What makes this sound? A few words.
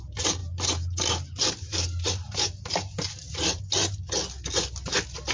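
fish scaling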